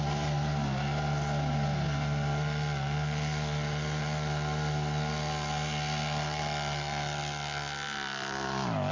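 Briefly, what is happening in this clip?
Off-road racing machine's engine running hard through a mud bog pit at a steady pitch for most of the stretch.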